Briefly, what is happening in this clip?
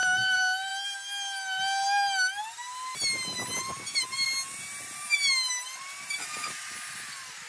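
Handheld trim router running at full speed, cutting along the edge of a wooden tabletop; its high whine dips in pitch each time the bit bites into the wood and recovers.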